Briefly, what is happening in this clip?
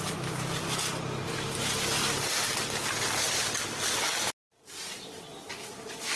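Outdoor ambience with scattered sharp rustles and snaps over a steady low hum.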